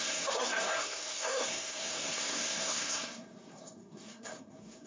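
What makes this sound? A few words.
running water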